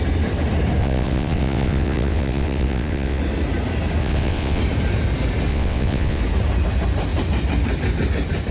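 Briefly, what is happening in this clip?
Freight train cars rolling past: a steady rumble with the clickety-clack of steel wheels over the rail joints.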